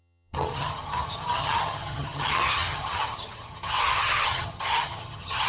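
Rough rubbing or scraping strokes, about five of them at uneven spacing, over a steady low hum; the sound cuts in abruptly about half a second in.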